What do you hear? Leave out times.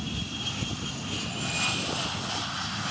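Boeing KC-135 Stratotanker's four jet engines at takeoff power as it rolls down the runway past the listener: a steady low rumble.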